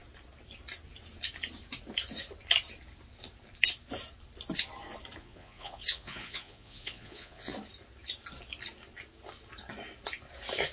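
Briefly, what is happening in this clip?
Close-up eating sounds: wet chewing and lip smacks with scattered small, irregular clicks as two people eat rice and chicken drumsticks with their hands.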